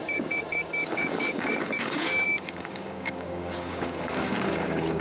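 Carp bite alarm sounding a run: rapid high beeps, about four or five a second, that merge into one continuous tone and stop about two and a half seconds in, the sign of a fish taking the bait and pulling line off the reel. Footsteps on the gravel bank and a low steady drone follow.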